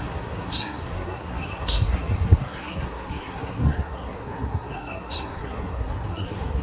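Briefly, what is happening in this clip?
Outdoor ambience.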